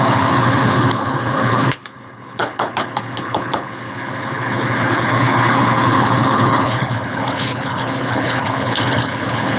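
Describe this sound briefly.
Seasoning shaker shaken over a foil-lined tray of potato wedges, a string of sharp clicks and rattles.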